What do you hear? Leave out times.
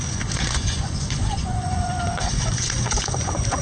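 Bantam chickens pecking at a hanging cabbage, their beaks tapping in scattered sharp clicks.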